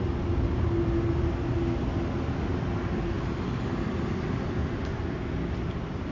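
A motor running with a steady low rumble and a held hum that fades out about two seconds in, the whole sound easing slowly afterwards.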